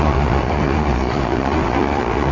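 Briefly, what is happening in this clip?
Running noise of a Yokohama Municipal Subway 3000A-series train with Mitsubishi GTO-VVVF traction, heard inside the car: a steady low rumble of the moving train.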